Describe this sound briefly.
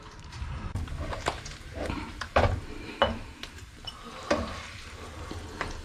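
Bacon frying in its rendered fat in a pan, a steady light sizzle, with irregular clicks and scrapes of a utensil lifting the crisp pieces out.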